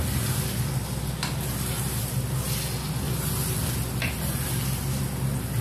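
Wooden spatula stirring egg curry in a nonstick karahi, the onion-tomato masala sizzling. There are three light knocks of the spatula against the pan, and a steady low hum runs underneath.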